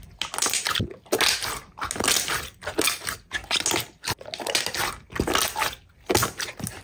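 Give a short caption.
Hands pressing and squeezing slime.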